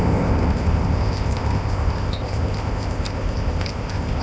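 Steady low rumble of a moving bus heard from inside its passenger cabin, with scattered light clicks.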